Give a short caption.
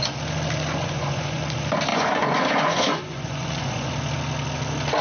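Excavator-mounted Baughan's 18-inch bucket concrete crusher at work, concrete rubble clattering and crunching inside it over the steady run of the excavator's engine.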